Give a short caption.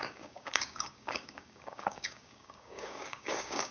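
Close-miked eating: a person biting and chewing sauced fried chicken.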